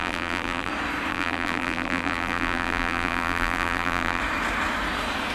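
Model diesel locomotive pulling freight cars along an elevated track: a steady running rumble of the wheels and motor.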